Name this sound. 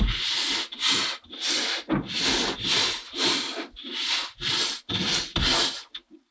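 kinetic sand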